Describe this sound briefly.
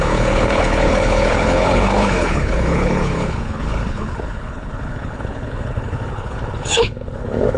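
Honda CRF300L's single-cylinder four-stroke engine running as the bike is ridden on a dirt trail.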